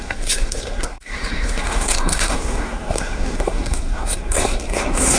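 Close-miked eating sounds: a fried dal kachori dipped in potato curry bitten with crunching and chewing, with many small crackles and clicks. Children's voices are faint in the background.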